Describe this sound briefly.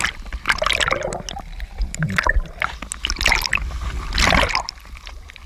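Sea water splashing and sloshing around a camera at the surface, with a heavy low rumble.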